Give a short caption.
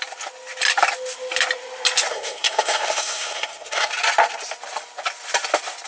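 Cardboard box and packing material being handled as a boxed miter saw is unpacked.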